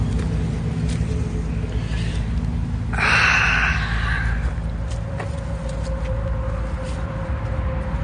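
Steady low rumble of distant road traffic, with a louder rushing noise for about a second and a half, about two and a half seconds in, and a faint steady hum in the second half.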